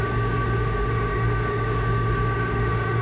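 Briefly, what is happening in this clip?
Steady low hum with a few faint, steady high tones over it: background room tone, with nothing else happening.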